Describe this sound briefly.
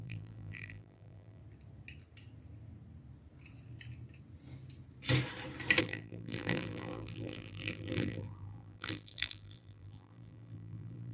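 Small toy garbage truck handled and set down on a wooden tabletop: scattered light clicks and plastic rattles.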